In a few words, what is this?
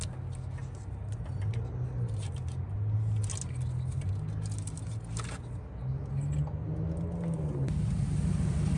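car engine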